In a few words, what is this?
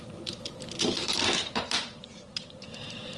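Lego bricks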